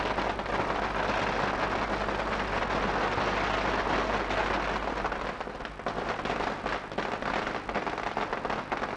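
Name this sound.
firecrackers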